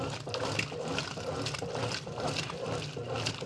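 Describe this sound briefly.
1993 Brastemp Mondial BLL22 top-load washing machine agitating its load: the eight-vane agitator churns and sloshes soapy water in a steady rhythm of short strokes, with the basket turning freely because its brake band has been removed.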